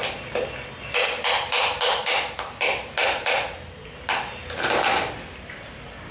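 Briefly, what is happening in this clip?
Crinkly foil wrapper being torn and peeled off a plastic toy surprise egg.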